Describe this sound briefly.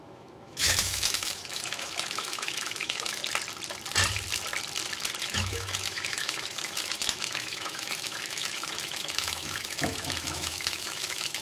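Fresh crawfish going into hot oil in a black iron wok.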